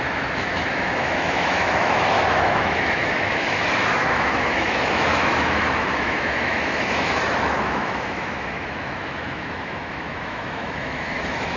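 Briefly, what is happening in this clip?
Steady city road traffic: a continuous hum of cars, with several vehicles passing close by one after another, each swelling and fading.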